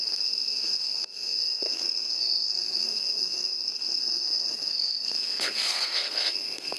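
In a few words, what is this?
insects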